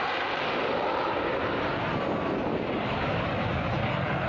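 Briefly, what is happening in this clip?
Jet noise from an F-16 fighter jet in flight.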